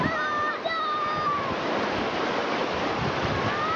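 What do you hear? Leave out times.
Shallow beach surf rushing and washing in over the sand, a steady loud wash of water.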